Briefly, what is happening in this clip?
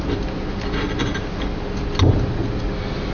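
Light metallic clicks and clinks of a core shot bait mold and its inner rods being handled as it is opened.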